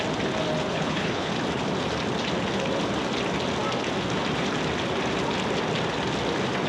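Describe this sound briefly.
Heavy rain falling steadily on a paved street: an even hiss with scattered ticks of individual drops.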